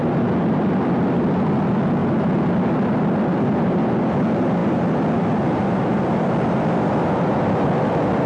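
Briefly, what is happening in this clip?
Falcon 9 rocket's first stage, its nine Merlin engines firing at full thrust during ascent: a steady, unbroken noise, loudest in the low and middle range.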